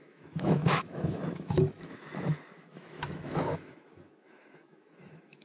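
Metal clicks and scraping as the steel expansion-slot covers (tabs) at the back of a desktop PC case are worked at by hand to free a slot for a graphics card, with two sharp clicks about a second apart.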